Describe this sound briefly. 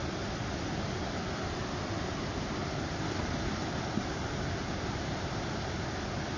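Water pouring over a low river dam and churning white below it: a steady, even rushing.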